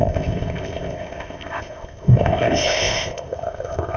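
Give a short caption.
Diver breathing underwater through a regulator.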